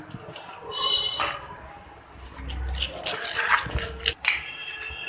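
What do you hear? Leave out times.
A spoon stirring and scraping thick tomato sauce in a small dish: faint, irregular scrapes.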